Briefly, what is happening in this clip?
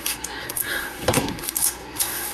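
A few light, separate clicks and taps as metal tweezers and a clear sticker are handled over a paper planner page.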